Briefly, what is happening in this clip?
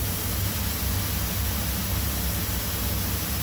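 Hwacheon G1 graphite machining center running, a steady hum and broad rush of machine noise.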